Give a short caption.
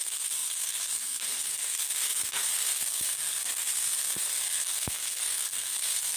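Chopped green capsicum sizzling in hot oil in a frying pan. The sizzle starts suddenly as the pieces go in and keeps up steadily while they are stirred with a wooden spatula.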